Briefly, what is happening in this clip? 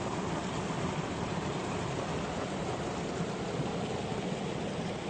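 Fast-flowing river water rushing steadily.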